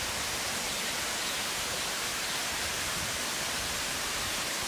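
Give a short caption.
A cascading waterfall at high rainy-season flow, giving off a steady, even rush of falling water.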